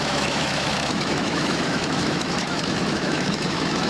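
North American T-6 Texan's Pratt & Whitney R-1340 Wasp radial engine idling steadily on the ground.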